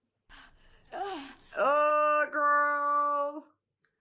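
A woman's voice: a sharp breath and a short rising-and-falling cry, then a long wail held at one steady pitch for about two seconds, with a brief break partway through.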